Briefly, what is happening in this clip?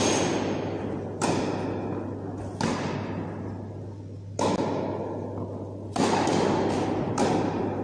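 Tennis rally on an indoor carpet court.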